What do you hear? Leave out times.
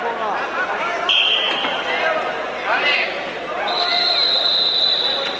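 Many voices chattering in a large hall, cut by five short, steady, high whistle blasts at slightly different pitches: referees' whistles on the wrestling mats.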